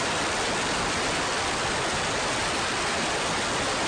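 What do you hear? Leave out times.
Steady loud rushing of air over an onboard camera on a 100cc laydown racing kart at speed, with a faint steady engine whine buried beneath it.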